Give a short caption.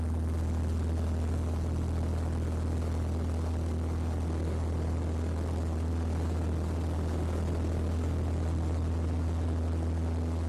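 Citabria's engine and propeller heard from inside the cabin, running steadily.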